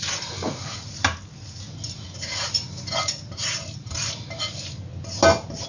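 A spatula scraping sliced chicken out of a frying pan into a glass baking dish: light scrapes and small clinks of the pan against the dish, with one sharp clink a little before five and a half seconds in.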